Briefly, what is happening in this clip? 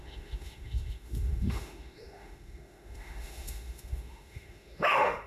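Chippiparai dog barking.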